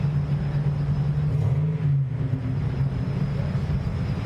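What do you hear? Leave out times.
Large American cars, vans and SUVs rolling slowly past in a line, their engines running at low revs with a steady low hum.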